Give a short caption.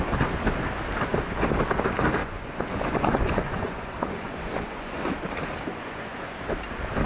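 Mountain bike rattling down a wet, muddy, rocky trail.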